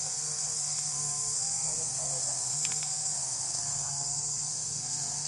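A steady, high-pitched insect chorus, with a low steady hum and faint wavering tones underneath, and a few short clicks about three seconds in.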